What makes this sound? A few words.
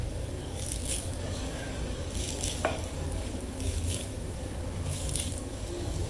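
rice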